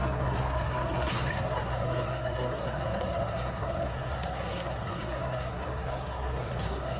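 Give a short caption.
Tractor engine running steadily under load while pulling a rotary tiller through soil, with a steady whine over the engine note.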